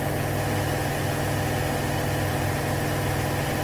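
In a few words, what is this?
washing machine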